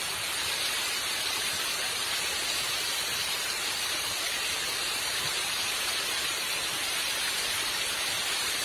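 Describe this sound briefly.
Small waterfall spilling in thin streams over layered rock ledges: a steady, even splashing hiss of falling water.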